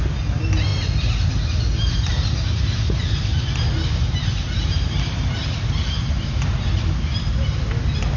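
Outdoor ambience: scattered short high bird chirps over a steady low rumble.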